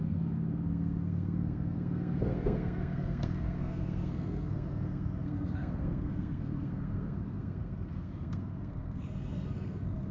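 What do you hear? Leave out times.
Steady low engine drone that swells and eases slightly without stopping, with a few faint clicks.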